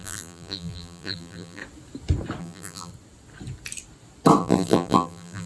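Soft mouth noises, small lip smacks and tongue clicks, then a quick run of four or five louder sharp smacking sounds about four seconds in.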